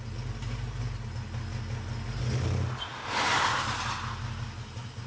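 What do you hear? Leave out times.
Ford 5.0 V8 on a stock exhaust, cold-starting after two months standing.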